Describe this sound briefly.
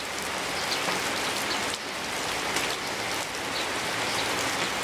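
Steady rain falling: a dense, even hiss of drops.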